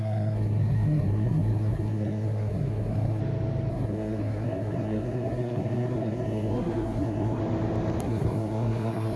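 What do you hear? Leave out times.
Scania K230UB bus running on the road, heard from inside the cabin: a steady low engine and drivetrain drone whose pitch steps a few times as the bus changes speed.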